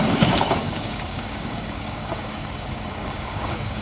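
A loud, noisy clatter that cuts off within the first second, then a vehicle engine idling steadily with a faint hum under outdoor noise.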